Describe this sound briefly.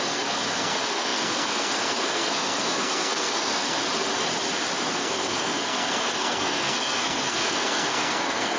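Plasma torch of a CNC plasma cutting machine cutting through a metal plate: a steady hiss from the arc and gas jet.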